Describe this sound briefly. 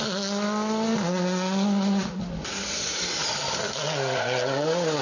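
Škoda Fabia R5 rally car's turbocharged four-cylinder engine under hard acceleration, revs climbing in steps as it pulls out of a hairpin.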